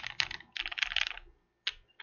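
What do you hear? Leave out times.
Fast typing on a Freebird 60 60% mechanical keyboard with linear switches, in dense runs of clacky keystrokes.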